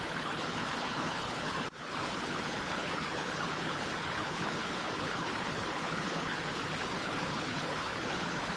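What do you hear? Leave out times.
Mountain stream flowing steadily, an even rush of water.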